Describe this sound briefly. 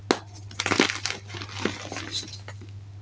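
Hands crushing and crumbling blocks of gym chalk over loose chalk powder: irregular dry crunches and crackles, some sharp, a few strong squeezes among softer crumbling. A steady low hum runs underneath.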